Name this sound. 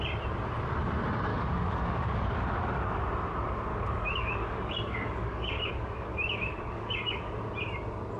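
bird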